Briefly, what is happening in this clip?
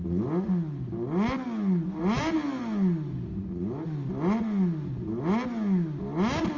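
Kawasaki Z H2's supercharged inline-four revved repeatedly at a standstill through a GP Moto slip-on exhaust.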